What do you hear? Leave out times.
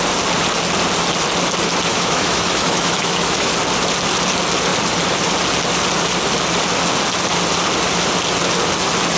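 Steady rain: an even hiss of rainfall with scattered drop ticks.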